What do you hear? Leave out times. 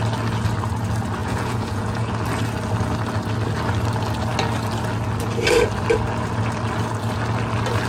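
Wooden spoon stirring chopped kamansi and pork belly through coconut milk in a metal pan, a wet, liquid stirring sound over a steady low hum.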